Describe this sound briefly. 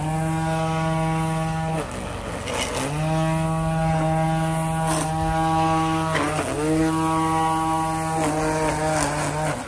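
Battery-powered string trimmer motor whining steadily, its pitch sagging and climbing back again and again as the trigger is released and squeezed. Each release lets the auto-feed head pay out more line. Short sharp ticks from the spinning line striking the edging.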